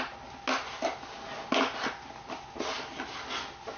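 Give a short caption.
Irregular clicks, taps and clacks of a screwdriver working screws out of a hard plastic housing, with tools knocking against the plastic and the wooden worktable. A faint steady hum runs underneath.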